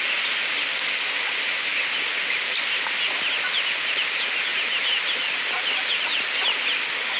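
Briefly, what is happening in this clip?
Ducklings peeping in many quick, high chirps, with soft calls from the ducks, faint over a steady outdoor hiss.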